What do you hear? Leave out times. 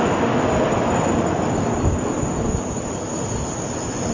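N700 series Shinkansen train running slowly along the station platform, a steady rolling rumble of wheels and running gear.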